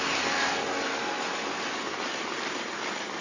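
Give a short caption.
Sped-up sound of a passing electric train that is out of view: a loud rush comes in suddenly.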